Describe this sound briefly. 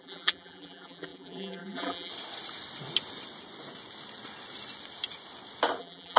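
Handling noises from lifting a smoked turkey out of a steel drum smoker into an aluminium foil roasting pan: scattered sharp clicks and knocks and several short rustling, crinkling bursts.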